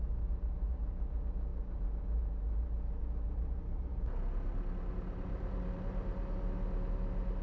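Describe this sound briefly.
Backhoe loader's diesel engine running steadily, heard from inside the cab while the machine works.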